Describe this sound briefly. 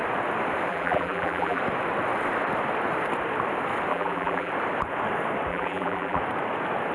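Shallow mountain river rushing steadily over boulders in a riffle, a continuous even rush of water.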